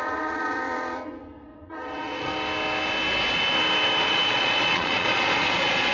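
Steam locomotive whistle blowing twice. The first is a steady chord of about a second and a half, then after a short break a second long blast swells as steam hiss builds under it.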